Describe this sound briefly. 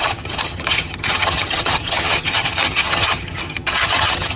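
Dry, crisp rice cereal flakes rustling and crackling as a candy stick is stirred and dragged through a heap of them, coming in uneven surges with scattered sharper crunchy clicks.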